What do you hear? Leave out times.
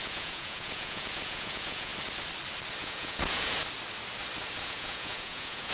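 Loud, steady static hiss from a glitch in the lecture recording, starting and stopping abruptly.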